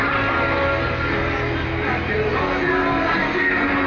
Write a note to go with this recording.
Walking through the site in protest, People and students occupied the Legislature Yuan（Occupied Parliament）